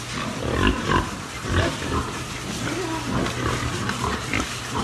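Pigs in a pen making scattered short calls, several to a second, over a faint steady low hum.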